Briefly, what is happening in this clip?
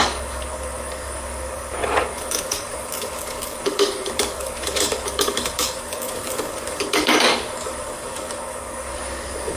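Hand tools clicking and clinking against metal as a hex key works the bolts and the B side of a test mold is freed from a desktop injection molding machine.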